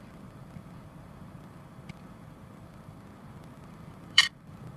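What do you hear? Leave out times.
Hobby side cutters snipping a part off a plastic model-kit sprue.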